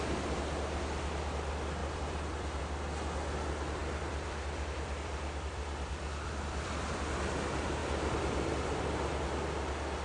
五結鄉季新村, Yilan County - Sound of the waves
Hot weather, In the beach, Sound of the waves
Zoom H6 MS+ Rode NT4
Yilan County, Taiwan, 29 July 2014, 10:53